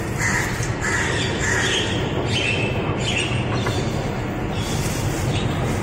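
Birds calling in short, repeated calls, about two a second, over a low steady hum.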